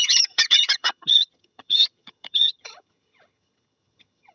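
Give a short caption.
Grey francolin calling.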